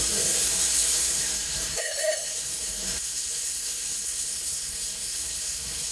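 Steam locomotive's open cylinder drain cock hissing hard, the hiss easing off about one and a half seconds in. A short steady whistle-like tone sounds near the middle over a steady low hum.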